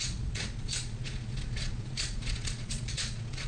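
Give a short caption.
Plastic 4x4 speed cube being turned by hand: rapid, irregular clicking and clacking of its layers.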